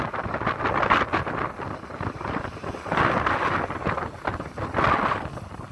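Hidromek 230LC crawler excavator's diesel engine running under load as it lifts and swings a full bucket of soil, with gusts of wind buffeting the microphone in irregular swells.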